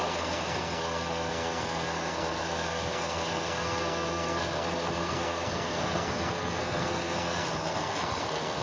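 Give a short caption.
Small moped engine running while riding.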